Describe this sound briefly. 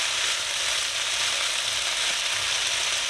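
Meat cutlets and green beans frying in hot pans, a cast-iron skillet and a stainless steel pan: a steady, dense sizzle with fine crackling.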